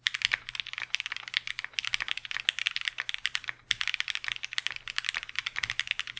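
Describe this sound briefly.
Continuous fast typing on a 60% mechanical keyboard fitted with Gateron-made Keyfirst Cream linear switches lubed with 205g0.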